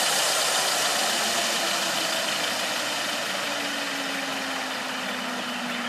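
Electric NH-90 scale model helicopter winding down on the ground: the main rotor and motor spin down, the sound fading steadily with a faint tone slowly falling in pitch.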